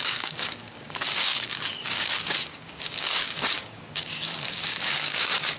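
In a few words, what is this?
aluminum foil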